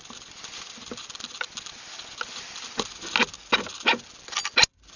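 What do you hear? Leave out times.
Metal clicks and knocks from a steering-wheel quick-release hub as the wheel is slid onto it and latched.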